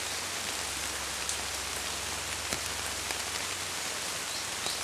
Soundscapes > Nature
pluie sous arbres Villy
Moderate rain recorded with microphones sheltered under the leaves of a tree. Drops of rain hitting the leaves around. Birds in the background.
birds, crachin, dripping, drizzle, drops, field-recording, gutter, pluie, rain, trees, water